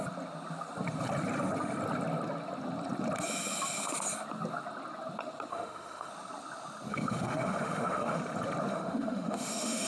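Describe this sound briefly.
Scuba diver breathing through a regulator underwater.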